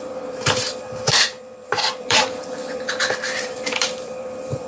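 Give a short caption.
Kitchen knife chopping green peppers on a wooden cutting board.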